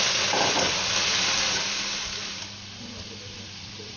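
Baby octopus sizzling loudly in hot oil in a non-stick pan with fried garlic, just after going in; the sizzle drops to a much quieter frying hiss about two and a half seconds in.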